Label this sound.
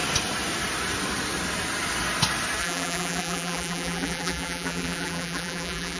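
steam locomotive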